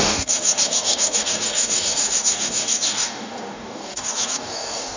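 Hand wire brush scrubbing the threads of a bolt on a church bell's mounting, cleaning them so the thread end can be seen. It goes in quick back-and-forth strokes, about eight a second, for nearly three seconds, then a short second burst.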